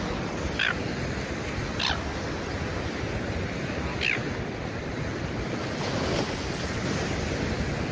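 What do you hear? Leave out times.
Ocean surf breaking steadily on the beach, with wind.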